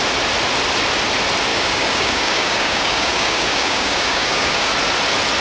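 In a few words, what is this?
rain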